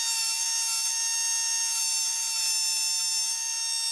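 Pneumatic rotary tool (air-driven Dremel-type grinder) spinning a pink grinding stone at high speed against the tip of a steel screwdriver bit. It gives a steady high whine whose pitch wavers slightly.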